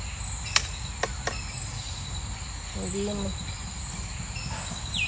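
Steady high-pitched chorus of crickets or other insects, with three sharp clicks about half a second in and a short falling whistle near the end.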